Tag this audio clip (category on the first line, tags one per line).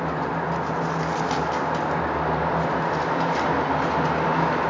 Soundscapes > Urban
birds
wings